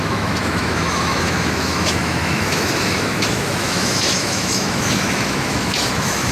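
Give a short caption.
Steady road traffic noise, a continuous low rumble with a few faint scattered clicks.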